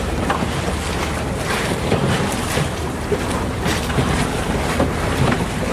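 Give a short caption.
Boat moving on the water: water sloshing and splashing against the hull in quick irregular strokes, with wind buffeting the microphone over a low steady hum.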